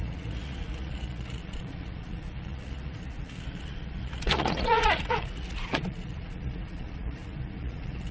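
Inside a car driving through deep snow: the engine runs steadily under a low tyre-and-road rumble. About four seconds in, the windshield wipers sweep once with a short squeak across the glass, followed by a single knock.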